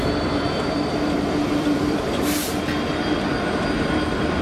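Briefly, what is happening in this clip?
Class 08 diesel shunter moving slowly along yard track, its English Electric six-cylinder engine running steadily, with a faint high wheel squeal that slowly rises in pitch.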